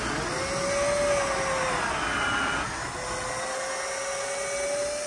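Power drill running under load, boring a pilot hole into a pine board so the wood won't split when the large screws go in. The motor whine is steady, with its pitch dropping briefly about halfway through before it picks up again.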